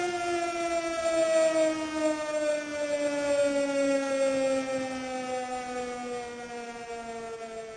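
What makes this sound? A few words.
siren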